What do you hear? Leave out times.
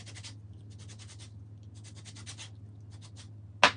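Lemon rubbed in quick strokes across a fine rasp grater, zesting it: several short runs of rapid rasping strokes.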